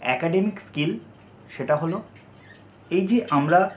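A man speaking in short phrases, over a steady high-pitched cricket trill that runs on without a break.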